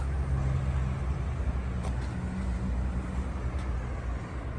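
Steady low rumble of an idling motor vehicle with traffic noise, and a couple of faint clicks.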